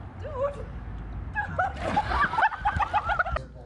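A high-pitched human voice making a string of short, wordless cries that rise and fall, starting about one and a half seconds in and cutting off abruptly just before the end.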